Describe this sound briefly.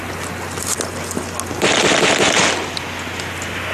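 Automatic gunfire: a few scattered single shots.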